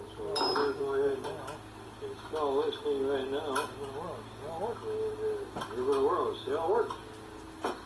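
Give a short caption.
Steel parts of a hand winch and its cable clinking and knocking as they are handled on a wooden trailer bed.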